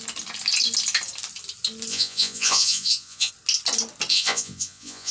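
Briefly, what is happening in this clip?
Hot mustard oil crackling and spitting in a kadhai on a gas stove.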